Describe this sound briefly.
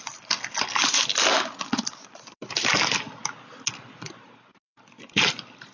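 Trading-card pack wrappers crinkling and rustling as hands handle the packs.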